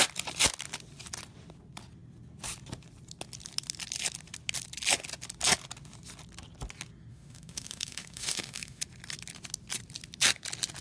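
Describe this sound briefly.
Foil wrappers of Donruss Optic baseball card packs being torn open and crinkled by hand, an irregular run of sharp crackles and snaps.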